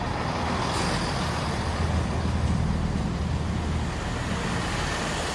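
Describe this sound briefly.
Class 165 diesel multiple unit arriving at a platform: its engine drone and wheel noise grow louder as it runs past.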